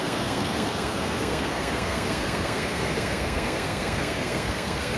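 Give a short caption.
High, muddy mountain river rushing over boulders and a small waterfall: a steady, churning rush of water.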